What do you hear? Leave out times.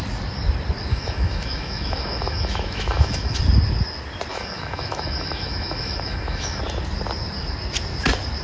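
Insects trilling with a steady high, thin note over a low rumble on the microphone.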